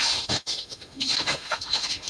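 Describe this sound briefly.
Sheets of paper rustling and being shuffled by hand in quick, irregular crinkles and slides, as someone searches through piles of papers.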